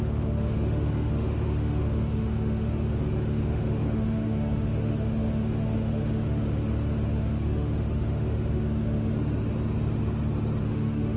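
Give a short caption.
Maule M-6 single-engine light plane's piston engine and propeller in steady cruise, heard inside the cabin as a loud, even drone that holds unchanged throughout.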